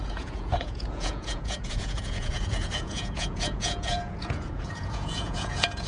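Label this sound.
scraping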